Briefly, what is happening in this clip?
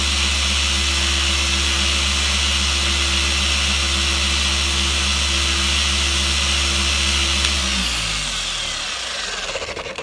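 Rupes BigFoot LHR15 random orbital polisher running at a steady speed while polishing a car panel.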